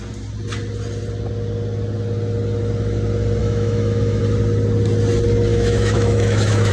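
A steady mechanical hum of an engine or motor running, growing gradually louder.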